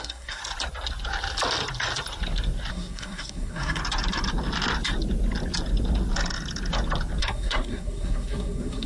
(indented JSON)
{
  "title": "Šlavantai, Lithuania - Frozen pond slowly melting",
  "date": "2020-12-21 17:00:00",
  "description": "Contact microphone recording of a frozen pond at melting temperature. Four microphones were used and mixed together. Various ice cracking sounds are heard together with gushes of wind blowing along the surface.",
  "latitude": "54.16",
  "longitude": "23.66",
  "altitude": "144",
  "timezone": "Europe/Vilnius"
}